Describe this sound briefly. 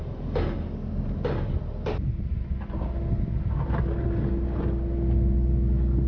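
Skid steer loader engine running, with a hydraulic whine that comes and goes while the bucket scrapes and knocks through dirt and rock.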